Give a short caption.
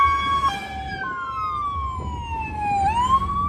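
Two emergency-vehicle sirens sounding together.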